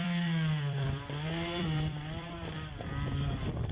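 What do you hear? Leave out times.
A trials motorcycle engine blipping irregularly at a rocky section.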